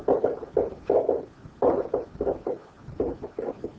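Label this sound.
tapping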